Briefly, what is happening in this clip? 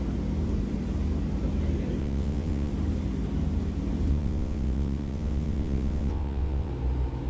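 Inside a moving Class 144 Pacer diesel railbus: the underfloor diesel engine drones steadily over the rumble of the wheels on the track.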